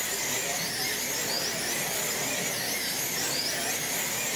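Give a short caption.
Wing slot cars racing on a multi-lane banked track, their small electric motors giving a high whine that swoops up and down in pitch over and over as the cars accelerate and brake through the laps, over a steady hiss.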